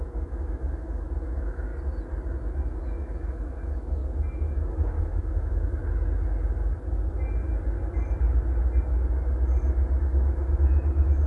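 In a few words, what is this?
diesel locomotive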